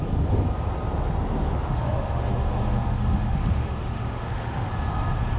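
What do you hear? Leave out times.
Heavy rotator wrecker's diesel engine running steadily at a fast idle, a constant low drone with a faint high whine over it.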